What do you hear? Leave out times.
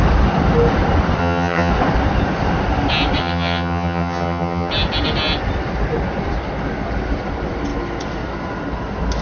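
JR East local train running on the rails, heard from behind the driver's cab: a steady rumble of wheels on track with scattered clicks, growing gradually quieter.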